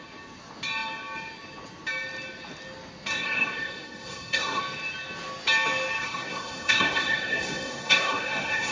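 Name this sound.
locomotive bell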